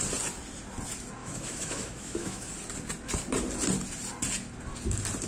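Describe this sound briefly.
Unboxing handling sounds: a foam packing sheet and cardboard box scraping and knocking, with plastic-bagged wiring rustling, in short irregular clicks and rubs.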